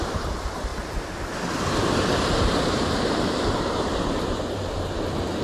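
Sea surf washing against the shore, swelling again about one and a half seconds in, with wind rumbling on the microphone.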